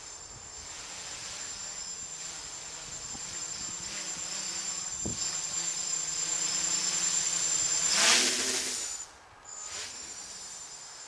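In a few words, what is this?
quadcopter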